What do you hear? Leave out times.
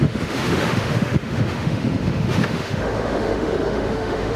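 Wind buffeting the microphone on a sailboat under way, with choppy seawater splashing.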